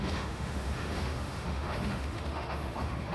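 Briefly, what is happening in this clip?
Freight train of covered hopper cars rolling past close by: steady wheel-on-rail rumble with repeated clicks of wheels passing over rail joints.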